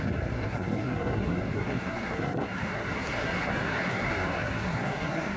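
Wind buffeting the microphone over the low rumble of the cruise ship Mein Schiff 1 moving through the harbour, with a steadier hiss in the second half. The sound cuts off suddenly near the end.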